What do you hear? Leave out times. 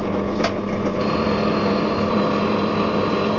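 Bench drill press running.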